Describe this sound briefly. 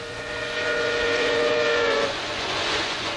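A river steamboat's whistle sounding one long chord of several steady tones that sag slightly in pitch before cutting off, over a steady rushing noise.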